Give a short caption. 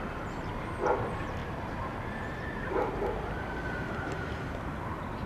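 Distant city hum, mostly traffic, rising from the streets below, with a dog barking now and then.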